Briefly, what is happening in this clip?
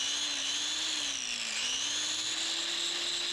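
Rusty corded circular saw running free in the air, its motor whine wavering in pitch.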